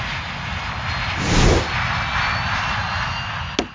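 Jet airliner taking off, its engine noise swelling to a peak about one and a half seconds in, followed near the end by one sharp knock of a rubber stamp coming down on a passport.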